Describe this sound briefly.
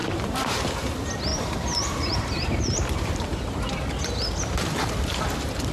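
Small birds chirping repeatedly with short, high notes, over brief rustles and snaps of leafy branches as fruit is picked by hand.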